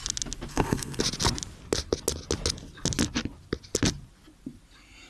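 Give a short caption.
Handling noise from a phone being moved and set in place: rubbing and scraping with a string of sharp knocks and clicks against the microphone.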